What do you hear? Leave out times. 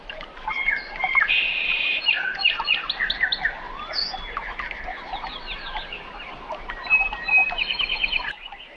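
Recorded birdsong with chirps, short trills and whistles over a faint hiss.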